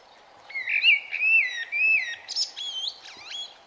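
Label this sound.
bird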